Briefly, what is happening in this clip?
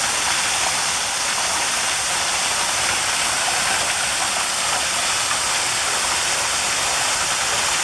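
Small waterfall, thin streams of water falling over rock and splashing onto the stones below: a steady, even hiss of falling water, with little deep rumble.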